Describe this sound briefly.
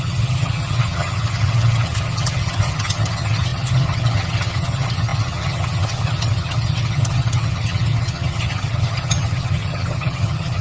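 Fried pork ribs sizzling in a stainless steel saucepan as they are stirred with chopsticks, with a few sharp clicks of the chopsticks against the pan.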